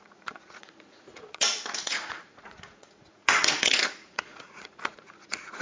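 Handling noise from a camera being moved: scattered clicks and knocks, and two loud rustling scrapes, one about one and a half seconds in and one just under three and a half seconds in.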